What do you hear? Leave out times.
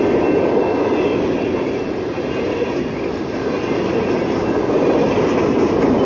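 Freight cars (tank cars and covered hoppers) rolling past close by: a steady rumble of steel wheels on rail with light clicking clatter from the wheelsets.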